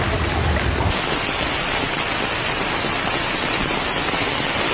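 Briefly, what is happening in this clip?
Heavy rain falling, a steady hiss of water noise.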